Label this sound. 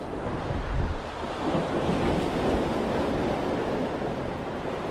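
waves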